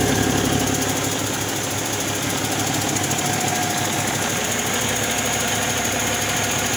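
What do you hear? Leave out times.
Cummins ISX12 inline-six diesel engine running steadily on a test stand.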